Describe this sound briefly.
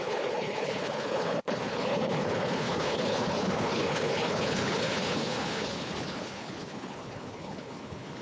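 Ocean waves breaking in a heavy shorebreak.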